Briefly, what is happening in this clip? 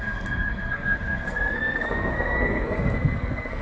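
Qantas Boeing 747-400 on its takeoff roll, its four Rolls-Royce RB211 turbofans at high power.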